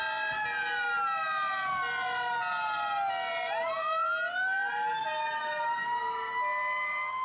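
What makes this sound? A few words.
siren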